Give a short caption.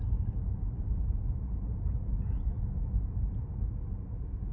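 Steady low road and tyre rumble heard inside a Tesla's cabin as it drives along a town street, with no engine note. A few short hissy bursts come and go over it.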